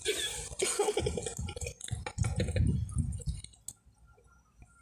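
Close-up eating sounds: chicken being pulled apart by hand and chewed, a run of quick wet clicks and smacks with a few low bumps, which stops about three and a half seconds in.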